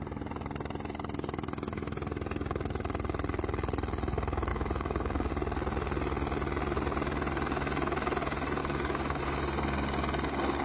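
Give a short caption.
Light skid-equipped helicopter approaching low and descending to land on snow, its rotor chopping steadily.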